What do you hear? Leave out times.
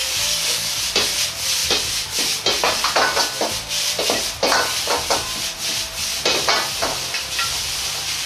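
Strips of green pepper, bamboo shoot and ham stir-frying in a wok over high heat: a steady sizzle under a metal ladle scraping and knocking against the wok.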